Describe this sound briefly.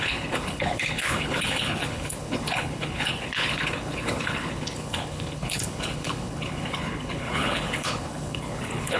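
Close-miked eating of a seafood boil in thick butter sauce: steady chewing and biting with many short, sharp, wet mouth clicks.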